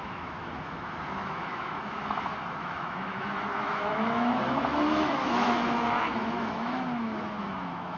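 Hill-climb race car approaching and passing on the course, its engine note rising and dipping through gear changes, loudest about two-thirds of the way through, then fading.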